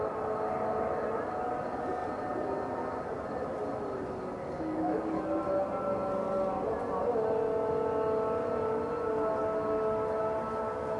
Maadi as Sarayat Al Gharbeyah, Maadi, Al-Qahira, Ägypten - prayers singing ...
recording @ 3:20 in the morning in maadi / cairo egypt -> two neumann km 184 + sounddevice 722
Cairo, Egypt, 1 May